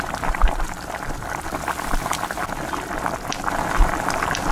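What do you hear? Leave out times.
Chicken pieces with tomatoes and chillies bubbling in their juices in an aluminium pot, with a metal spoon stirring and clinking against the pot now and then.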